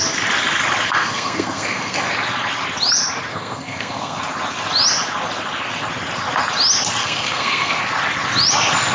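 A bird repeating one short, high chirp about every two seconds over faint outdoor background hiss, with a few soft clicks near the end.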